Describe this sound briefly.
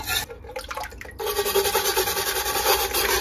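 A stiff brush scrubbing a rusty metal oil-lantern part, a steady rasping rub broken by two short pauses. It opens with a brief slosh as a gloved hand reaches into the soaking bath.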